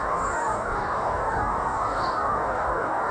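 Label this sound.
bird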